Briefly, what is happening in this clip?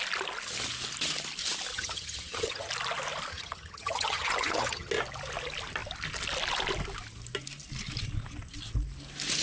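Shallow floodwater sloshing and trickling as hands work in it to set a baited fishing hook line.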